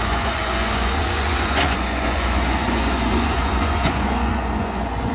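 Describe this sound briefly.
Kobelco hydraulic crawler excavator's diesel engine running steadily as the machine works, with a thin steady whine over the engine.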